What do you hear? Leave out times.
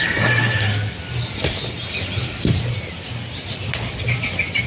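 Birds calling in the background.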